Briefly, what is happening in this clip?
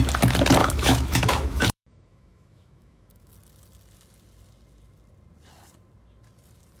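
Hands squeezing and kneading a large mass of slime in a glass bowl.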